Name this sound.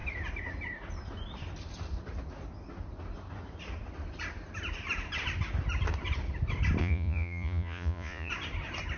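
birds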